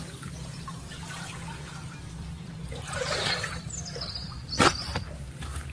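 Liquid pouring and trickling at a low level, with a single sharp click about four and a half seconds in.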